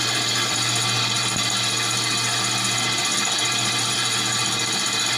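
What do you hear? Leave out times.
Small hot-air Stirling engine running steadily at speed, its flywheel and linkage making a fast, even mechanical whirr while it drives a tiny generator that lights an LED.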